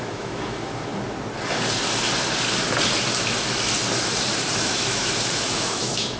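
Water running steadily from a tap, turned on about two seconds in and shut off abruptly shortly before the end.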